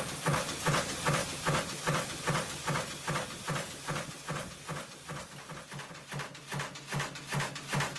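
Stamping press running with an in-die tapping unit, a steady rhythm of mechanical knocks, one per press stroke at about two to three a second, easing a little past the middle before coming back up.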